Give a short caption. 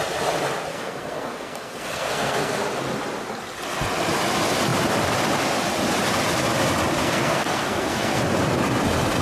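Small waves breaking and washing up a sand beach.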